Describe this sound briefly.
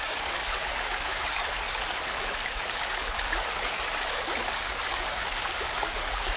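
Mountain stream rushing over rocks: a steady, even rush of water with no change.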